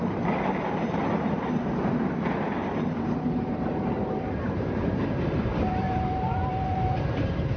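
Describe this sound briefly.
KA Ciremai passenger train running past close by: a loud, steady rumble of the carriages rolling on the rails, with a faint regular beat of wheels over the track.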